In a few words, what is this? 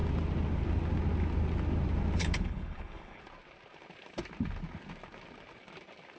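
car engine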